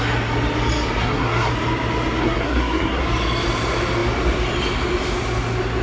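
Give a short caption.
New York City subway train pulling out of the station, its motors whining and rising steadily in pitch as it gathers speed, over a loud steady rumble of wheels on rail.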